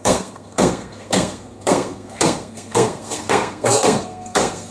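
Wooden rolling pin bashing biscuits in a plastic bag on a chopping board, crushing them to crumbs: steady sharp knocks about twice a second, with a few lighter taps between.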